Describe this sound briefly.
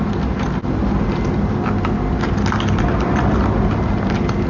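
Soft, scattered clicks and rustles of a plastic pill blister pack being pushed into a small Fendi zip coin pouch packed with cards.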